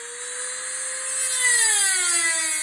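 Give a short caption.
Dremel rotary tool with a small cutoff wheel cutting a screwdriver slot into a steel bolt snapped off inside a nut.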